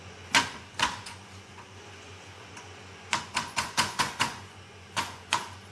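Knife cutting an apple on a wooden cutting board: sharp knocks of the blade striking the board, two about half a second in, a quick run of several around three and a half seconds in, and two more near the end. A steady low hum runs underneath.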